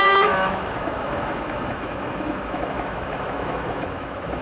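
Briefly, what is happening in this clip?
Truck horns sounding over the steady engine noise of passing trucks.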